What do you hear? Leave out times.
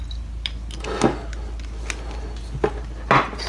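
Sauce bottle being handled and set down in the kitchen: a few light clicks and knocks.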